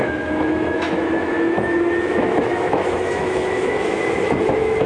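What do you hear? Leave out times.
Seibu 2000 series electric train accelerating away, heard from inside the carriage.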